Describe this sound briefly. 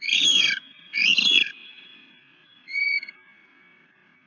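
Osprey on the nest giving alarm calls at an intruder flying over: two loud, harsh calls close together.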